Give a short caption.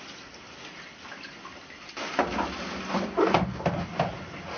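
Leafy bath brooms being turned and swished in a plastic basin of cold water, with water splashing, trickling and dripping.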